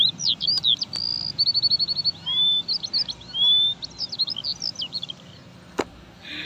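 Songbirds chirping, with quick rising and falling whistles and a fast trill, stopping about five seconds in. A single sharp click comes about a second later.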